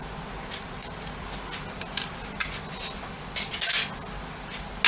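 A handful of sharp clicks and clacks of hard plastic as a plastic model kit's runner and small parts are handled and set down, the loudest a little before four seconds in.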